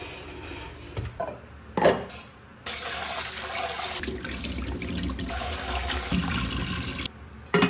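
Kitchen tap running into an aluminium rice pot in a stainless steel sink as rice is rinsed by hand, a steady splashing that stops abruptly about three-quarters of the way through. A few sharp knocks come before it, and quick clinks of the metal pot and lid follow.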